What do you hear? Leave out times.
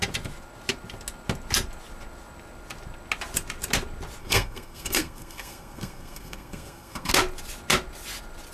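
Plastic front bezel of a PC tower being pressed back onto the steel case, making a series of sharp plastic clicks and knocks.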